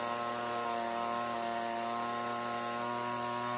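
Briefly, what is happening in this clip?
Echo CS3000 two-stroke chainsaw engine driving a Versa Tool water pump attachment.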